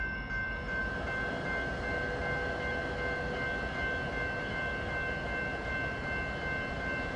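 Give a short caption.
Railroad grade-crossing warning bell ringing steadily as the signals activate for a train on a spur track.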